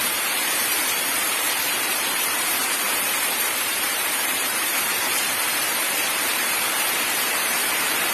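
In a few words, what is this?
rain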